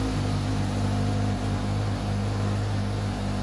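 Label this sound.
motorcycle engine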